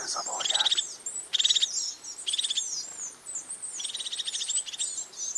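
Small songbirds chirping and twittering in high, quick, gliding notes, broken by several short rapid trills.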